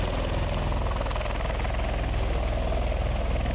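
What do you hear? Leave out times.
Large military rotorcraft running close by, loud and steady, with a deep, even low rotor hum that does not change over the whole stretch.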